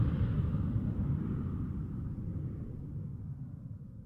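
Jet engine roar, a low rumbling noise fading away steadily.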